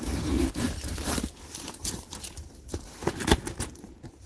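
Quilted leather tote bag being handled at its zip pocket: soft rustling and crinkling with scattered small clicks, the sharpest about three and a half seconds in.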